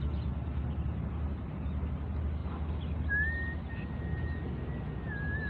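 A steady low rumble, with one long thin whistled note starting about three seconds in, held for nearly three seconds and wavering downward at the end.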